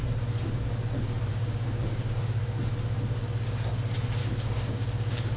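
Steady low hum, with faint scattered papery rustles of Bible pages being turned.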